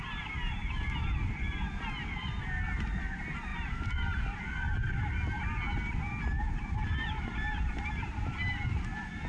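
A large flock of birds calling all at once: many short, overlapping calls crowd together into a continuous clamour, with a low rumble underneath.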